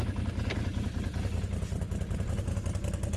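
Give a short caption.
Can-Am Renegade 800 ATV's V-twin engine running at low speed over rough ground.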